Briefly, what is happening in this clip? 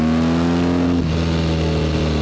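BMW R1250GS boxer-twin engine accelerating hard.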